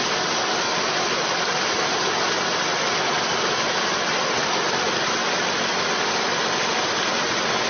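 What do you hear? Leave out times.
Tractor diesel engine running steadily under load while a tractor-driven puddling harrow churns the flooded paddy's mud and water, a dense steady rushing drone.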